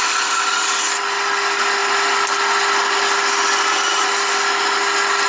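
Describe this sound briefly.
Bandsaw running with a steady hum while its blade cuts through thick blocks of wood; the cutting noise rises and falls as the wood is fed into the blade.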